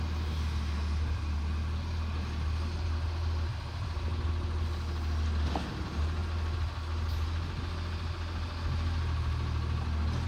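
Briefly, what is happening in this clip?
Garbage truck's diesel engine running as it drives up and stops.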